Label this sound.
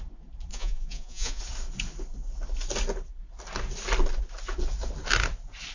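pet pad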